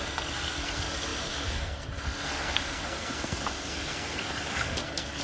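Concrete pump running, pushing wet concrete through the hose onto the slab: a steady hiss and rumble that eases for a moment about every three seconds.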